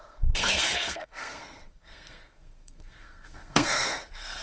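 A woman's sharp, frightened breaths: a loud gasp about half a second in, quieter breathing, then another short gasp near the end.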